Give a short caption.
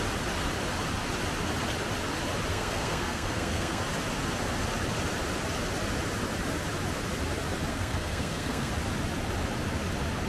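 Steady rushing of a mountain stream and small waterfall tumbling over rocks.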